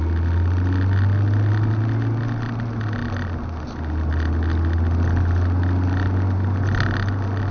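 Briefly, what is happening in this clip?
In-cabin sound of a Mazda MX-5 (ND Roadster) four-cylinder engine pulling steadily under way, with a steady hiss of tyres on the wet road.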